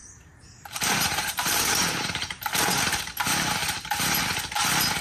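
Gas string trimmer being pull-started on choke: the starter cord is yanked about five times, roughly a second apart, and the engine turns over with each pull without catching and running.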